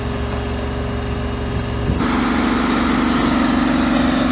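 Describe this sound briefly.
Engine of road-marking equipment running steadily.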